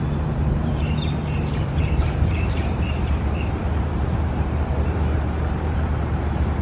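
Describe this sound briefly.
Street traffic: a steady low rumble of car engines idling and driving past.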